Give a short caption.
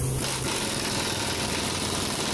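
Air-driven hydraulic bead breaker clamped on a tractor tyre rim.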